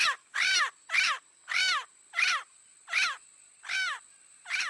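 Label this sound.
parrot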